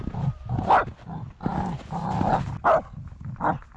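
A golden retriever–spaniel cross dog barking: a handful of short, sharp barks, the loudest about a second in.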